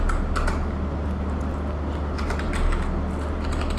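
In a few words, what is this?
computer keyboard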